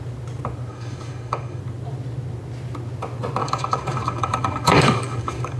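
Wire strippers working the insulation off an electrical wire at an outlet box: scattered small clicks, then a quick rattle of ticks, ending in one sharp loud clack about four and a half seconds in.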